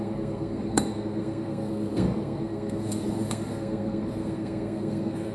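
A fork clicking and scraping on a plate as noodles are picked up and eaten, with a few sharp clinks, the loudest about a second in. A steady low hum runs underneath.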